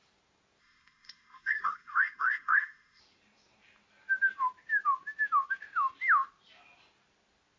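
Whistling in two runs of short, quick rising glides, the second run longer, each glide a clean single tone.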